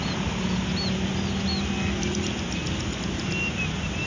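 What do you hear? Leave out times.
Wind rumbling on the microphone.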